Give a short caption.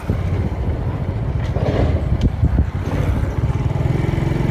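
Motorcycle engine running as the bike rides along a rough road, its pitch rising and falling with speed.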